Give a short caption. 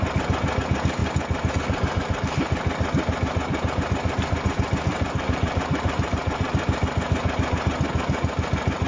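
Motorized outrigger boat's engine running steadily under way, with an even pulsing beat.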